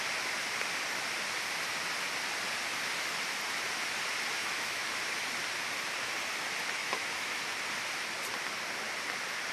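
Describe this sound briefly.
Steady rush of flowing water, with a few faint clicks scattered through it.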